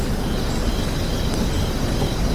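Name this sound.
cricket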